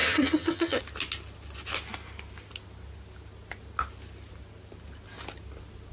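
A short burst of voice at the start, then a few faint clicks and a single sharp snap about three and a half seconds in as a piece of chilli and lime milk chocolate is bitten off.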